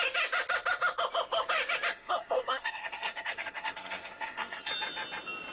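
A fowl's rapid cackling calls, about eight or nine notes a second, breaking off about two seconds in and trailing away in quieter, quicker clucks.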